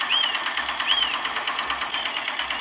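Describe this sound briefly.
Small motor of a miniature hand-tractor model running with a fast, even clatter, belt-driving a toy water pump.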